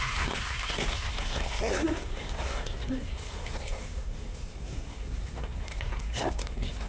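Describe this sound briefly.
Raw fish pieces being washed by hand in water in a metal pan: splashing, sloshing and dripping water with scattered clinks and knocks of fish pieces and metal dishes.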